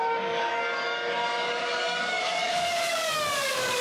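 Open-wheel race car engine passing at speed, a high-pitched note that holds, rises a little, then drops in pitch from about two and a half seconds in as the car goes by: the Doppler shift of a passing vehicle.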